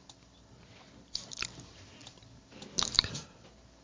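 Mostly quiet room with two small clusters of faint clicks, about one and a half and three seconds in: a computer mouse being clicked.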